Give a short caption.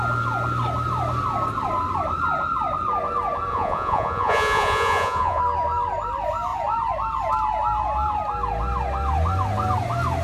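Emergency vehicle sirens sounding: a fast yelp and a slower rising-and-falling wail go together.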